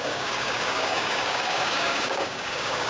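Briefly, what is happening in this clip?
Automatic band saw cutter and toilet paper rewinder line running, the saw slicing paper logs into rolls.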